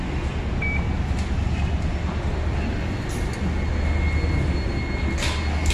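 Steady low hum of building background noise, with a few footsteps on the elevator car's metal checker-plate floor near the end.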